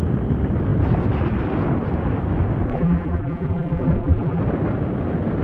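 Jet aircraft engines producing a loud, steady roar, heavy in the low end.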